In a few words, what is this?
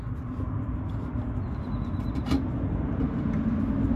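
bird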